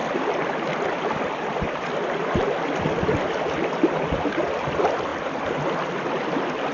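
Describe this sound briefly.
River water running, a steady rush of flowing water, with occasional small clicks.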